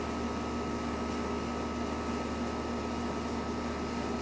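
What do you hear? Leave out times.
Steady machine hum with a few fixed tones, unchanging throughout.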